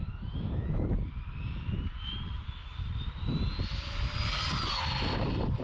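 Brushless motor and drivetrain of a 1/8-scale RC car with a Hobbywing Max6 1650kv combo, whining in a steady rising pitch as the car accelerates flat out on a speed run. The whine is loudest at top speed for a second or so, about four to five seconds in, then drops off near the end, over a constant low rumble of wind and tyre noise.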